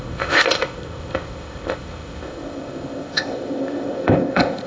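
A drinking glass of iced matcha clinking twice in quick succession, sharp and short, a little past four seconds in. Before it, a brief crackle about half a second in and a few faint ticks.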